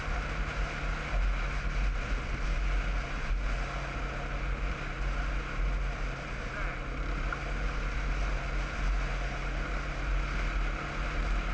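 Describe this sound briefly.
Quad bike's single-cylinder engine running at a steady cruise.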